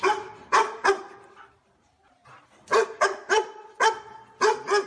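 Dog barking: a quick run of about four short, sharp barks, a pause of about a second, then about six more.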